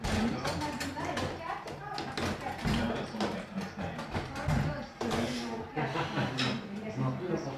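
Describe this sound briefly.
People talking over a table-football game, with several sharp knocks from the ball and rods striking the table.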